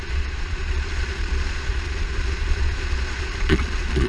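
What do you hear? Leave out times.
Wind buffeting a camera mounted on the hood of a moving car, with the car's steady road and engine noise underneath.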